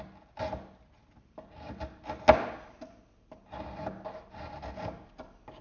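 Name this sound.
hand saw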